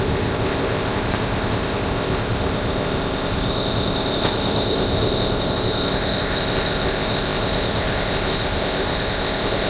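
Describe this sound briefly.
TIG welding arc on thin-wall stainless steel tubing.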